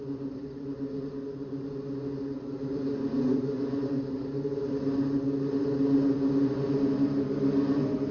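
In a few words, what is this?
bee swarm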